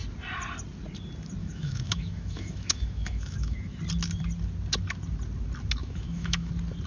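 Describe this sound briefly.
Mouth sounds of someone eating mango close to the microphone: irregular wet clicks and smacks of chewing.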